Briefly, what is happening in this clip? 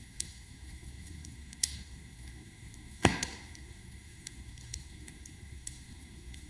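Log fire crackling in a fireplace.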